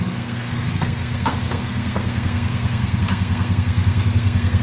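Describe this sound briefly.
Wooden fork stirring a thick white sauce in a small frying pan, with a few sharp taps of the fork against the pan.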